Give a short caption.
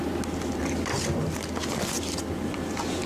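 Steady fan hum of a powered-up Tektronix TDS8000 sampling oscilloscope, with scattered clicks and brief rustles of handling over it.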